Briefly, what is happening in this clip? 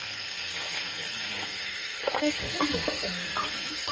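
Tomatoes, green capsicum and boiled chickpeas sizzling in hot oil in an aluminium pressure cooker while a wooden spatula stirs them, with irregular knocks and scrapes of the spatula against the pot.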